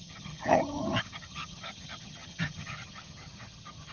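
Rat terriers at play: one gives a brief growl about a second in, then there is fast panting.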